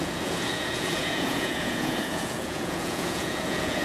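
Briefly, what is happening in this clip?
An MTR East Rail Line MLR (Metro-Cammell) electric multiple unit passing: a rolling rumble of wheels on rail with repeated clacks over the rail joints and a steady high-pitched squeal.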